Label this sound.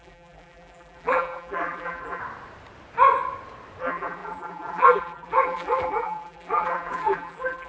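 dog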